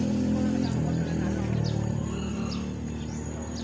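A vehicle engine running and fading away over the first couple of seconds, leaving faint outdoor background with a few short, high chirps.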